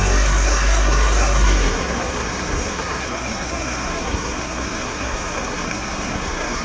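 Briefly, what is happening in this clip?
VW T6 camper van driving downhill.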